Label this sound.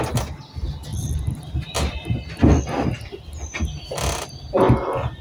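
rooster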